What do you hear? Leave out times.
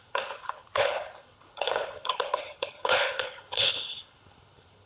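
Type 56 (AKM-pattern) rifle handled as a steel magazine is worked into its magazine well: a string of irregular metallic clicks and clunks.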